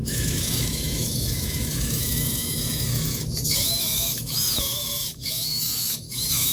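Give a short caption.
Micro brushless motor and gear train of an Axial SCX24 rock crawler whining as it crawls, the pitch rising and falling with the throttle and dropping out briefly a few times.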